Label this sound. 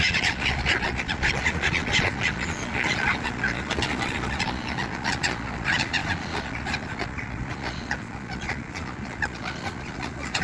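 gull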